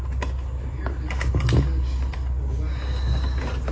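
Hard plastic parts of a Cricket talking doll's cassette door and housing being handled and pressed together, giving scattered light clicks and taps, over a low steady hum.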